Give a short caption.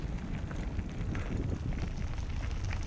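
Recumbent trike tyres rolling over a dirt and gravel trail, a steady gritty crunch with scattered small pops and clicks from stones, over a low rumble of wind and vibration on the camera microphone.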